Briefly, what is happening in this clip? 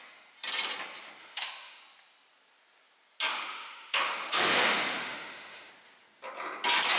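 Steel fuel filler flap on an old van body being pushed open and let go, snapping shut against the panel under its spring with a sharp metallic clack that rings briefly. It snaps about a dozen times, some spaced out and some in quick runs. The flap has only one of its two springs fitted and still slams hard.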